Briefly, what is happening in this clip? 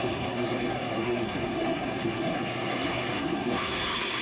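Band saw running with a steady motor hum, its blade cutting a cedar board in three stretches.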